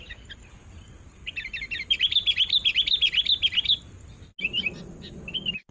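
Sooty-headed bulbul calling: a fast, loud chattering run of sharp notes for about two seconds, then a couple of short calls after sudden breaks.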